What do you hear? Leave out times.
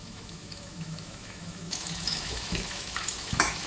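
Breaded rice-and-vegetable patties shallow-frying in vegetable oil in a pan.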